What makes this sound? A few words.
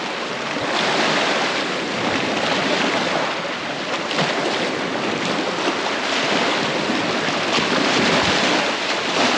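ocean waves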